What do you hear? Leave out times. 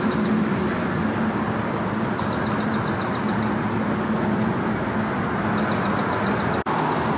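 Steady outdoor background rumble like distant road traffic.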